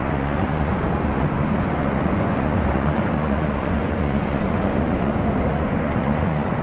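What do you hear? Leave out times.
A McDonnell Douglas MD-11 freighter's three jet engines running as it taxis: a steady jet roar.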